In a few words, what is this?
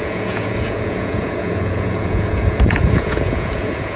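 metal parts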